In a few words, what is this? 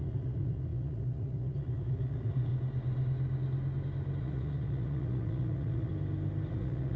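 car engine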